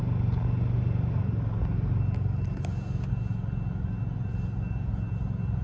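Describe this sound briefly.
Freight train rolling through a grade crossing, heard from inside a stopped car as a low, steady rumble.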